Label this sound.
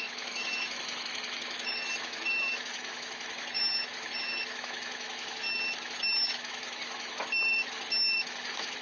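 jump starter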